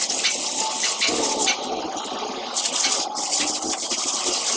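Plasterer's trowel scraping and smoothing wet cement render on a concrete block wall, in repeated short strokes.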